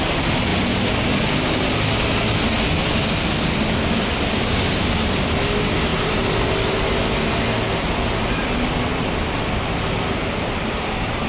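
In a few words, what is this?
road traffic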